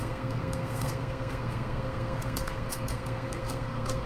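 Light plastic clicks and rustling of a trading card being handled in a clear penny sleeve and rigid top loader, scattered and several close together about two and a half seconds in, over a faint steady hum.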